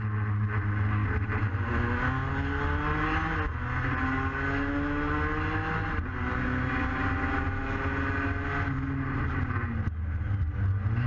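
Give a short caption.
Racing Vespa scooter's two-stroke engine heard from on board under hard acceleration. Its pitch climbs through each gear and drops at the shifts several times.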